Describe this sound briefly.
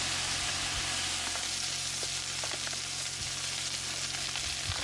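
Chicken frying in a pan on a portable camp stove: a steady sizzle, with a low even hum beneath and a few clicks and scrapes of a utensil stirring.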